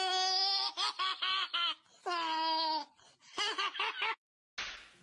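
Black pug puppy on its back being tickled, giving loud high cries: long drawn-out squeals broken up by quick stuttering yelps. The cries stop about four seconds in, followed by a short hiss.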